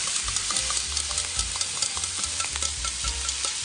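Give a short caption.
Sliced beef sizzling in a steel frying pan on a portable gas stove as a miso-based sauce is poured in and stirred.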